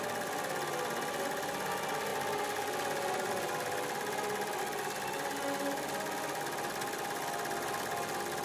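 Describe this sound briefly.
Film projector running: a steady, rapid mechanical clatter with a whirring hum that keeps an even level throughout.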